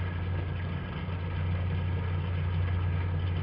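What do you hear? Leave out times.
Steady low hum with an even background hiss, unchanging throughout.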